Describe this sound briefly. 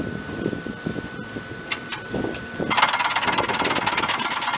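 Underfloor control equipment of an Ichibata Electric Railway 3000-series train operating.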